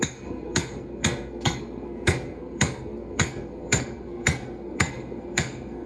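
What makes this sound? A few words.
hammer on anvil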